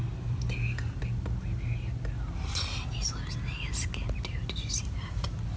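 Soft, unintelligible whispering, with a few faint clicks over a low steady hum.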